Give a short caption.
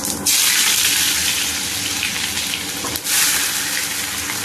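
Cumin seeds crackling in hot oil in a kadhai.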